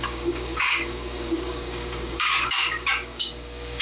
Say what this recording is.
Soundscapes > Indoors
Sounds of a dish-pit in the kitchen of a fine dining establishment somewhere in Tulsa, OK.
kitchen, voices